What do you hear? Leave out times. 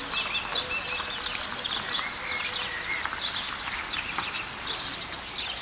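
Frogs and birds calling from the reed-lined pond: a busy, continuous mix of short pulsed croaks and chirps, with a faint steady hum underneath.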